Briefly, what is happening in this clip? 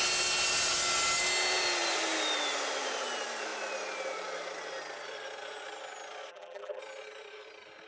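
Evolution S355MCS 14-inch metal-cutting chop saw running at full speed.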